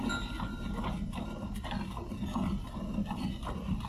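A cow being milked by hand: milk squirting from the teats in short rhythmic spurts, about two to three a second.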